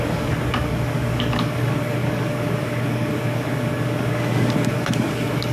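Room tone with a steady low electrical hum and a few faint clicks scattered through it.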